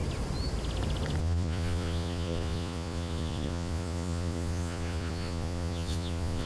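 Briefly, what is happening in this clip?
Outdoor ambience.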